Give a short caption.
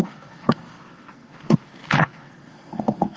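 A few separate light knocks and taps as a hollow plastic figure is handled and set down.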